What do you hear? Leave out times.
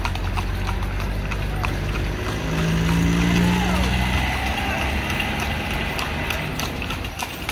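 Carriage horse's hooves clip-clopping steadily on asphalt.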